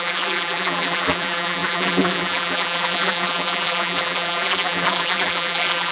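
Heavy rainstorm downpour: a loud, steady rush of rain.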